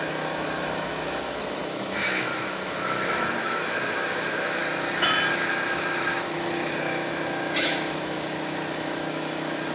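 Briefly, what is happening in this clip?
Mustang MT5025 mini CNC wood lathe running and turning a wooden cup: a steady machine hum.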